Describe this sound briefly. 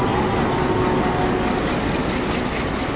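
Hitachi ALCO HBU-20 diesel-electric locomotive running as it pulls a passenger train out of the station past the platform, a loud, steady engine rumble.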